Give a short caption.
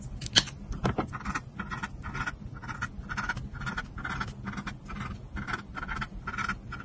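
Felt-tip marker tips scratching on paper.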